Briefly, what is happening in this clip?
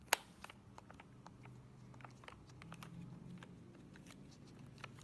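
Plastic clicks of air-conditioner remote-control buttons being pressed and the remote handled, over a faint low hum.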